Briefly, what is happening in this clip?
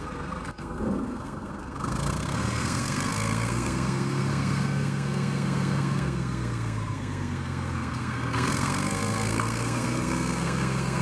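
1968 Caterpillar 955K crawler loader's diesel engine running as the machine drives and turns.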